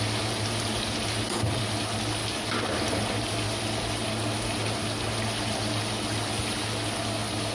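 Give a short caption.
Potatoes and chicken koftas frying in masala in a non-stick kadai, a steady sizzle.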